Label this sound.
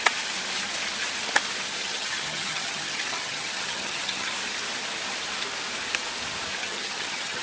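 background noise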